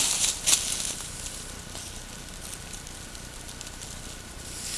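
Short rustling in dry leaf litter as an animal walks close past the trail camera, over the steady hiss of the camera's microphone. The rustling comes in a few bursts in the first second, fades, and picks up again near the end.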